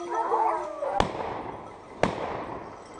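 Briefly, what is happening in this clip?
Hunting hounds baying.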